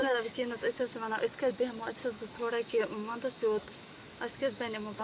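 A woman talking in short phrases over a steady high hiss.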